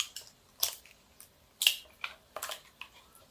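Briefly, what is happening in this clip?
Hen's eggs being cracked and emptied into a plastic mixing bowl: an irregular series of faint, sharp shell cracks and clicks.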